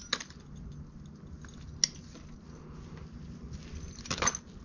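Metal jewellery, a necklace with a gold-coloured pendant, clinking faintly as it is handled inside a plastic bag, with light rustling. A few sharp clicks stand out: one just after the start, one about two seconds in, and a short cluster near the end.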